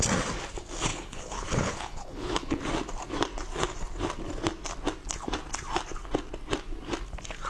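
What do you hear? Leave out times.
Close-up crackling and crunching of frozen passion fruit ice: a dense, irregular run of small cracks and crunches.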